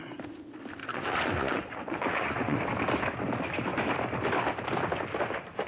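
A horse galloping: a dense, fast patter of hoofbeats that swells up about a second in and keeps on.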